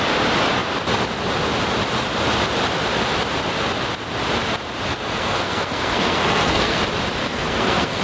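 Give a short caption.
Surf from a chest- to head-high typhoon swell breaking and washing on the beach, a continuous roar that swells louder several times as waves break, with wind buffeting the microphone.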